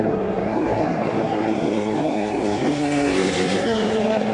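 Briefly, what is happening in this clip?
Turbocharged speedboat engine running hard at speed, its pitch sagging slowly and swinging with throttle changes.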